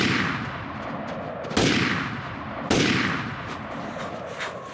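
Three pistol shots, one right at the start, then two about a second apart, each echoing and dying away over about a second. Light crunching footsteps in snow follow near the end.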